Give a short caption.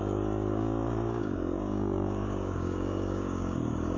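KTM 450 dirt bike's single-cylinder four-stroke engine under way on a ride, its pitch repeatedly dropping and climbing again as the throttle is worked.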